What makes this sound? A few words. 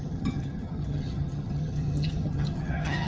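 rooster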